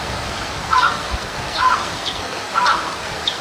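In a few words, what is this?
crow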